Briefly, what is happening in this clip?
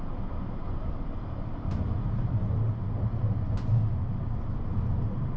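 NGT DXDD low-floor tram running, heard from inside the passenger compartment: a steady rumble of wheels on rails with a faint electric drive whine.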